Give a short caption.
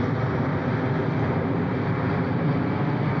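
Boeing C-17 Globemaster III flying overhead, its four turbofan engines making a continuous rumble with a thin steady whine. It grows steadily louder as the aircraft comes closer.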